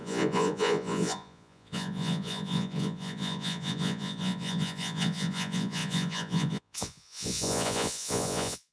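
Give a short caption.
Round file rasping back and forth in quick strokes through the pivot hole of a steel grafting-tool arm, cleaning out rust.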